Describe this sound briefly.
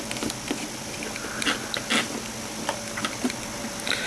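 Small sharp clicks and taps of a T6 Torx screwdriver working the keypad screws in a Nokia N73's plastic and metal frame.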